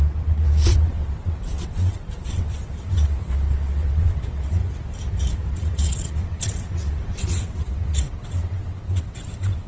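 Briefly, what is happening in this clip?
Scattered light clicks and scrapes of a wooden popsicle stick being pawed and nosed by a cat on hard patio tiles, over a steady low rumble.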